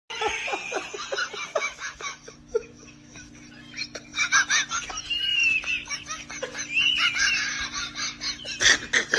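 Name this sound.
laughter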